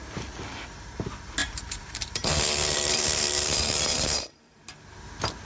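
Light metallic clicks and taps, then a loud two-second burst of workshop machine noise with a high steady whine, starting a little over two seconds in and cutting off abruptly.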